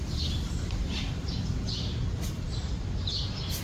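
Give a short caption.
Small birds chirping: many short, high chirps scattered throughout, over a steady low rumble.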